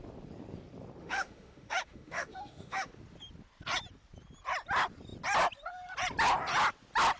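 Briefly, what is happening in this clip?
A dog barking repeatedly in short, sharp barks.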